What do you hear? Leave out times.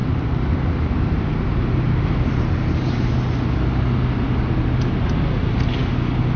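Steady low rumble of a ship's engines.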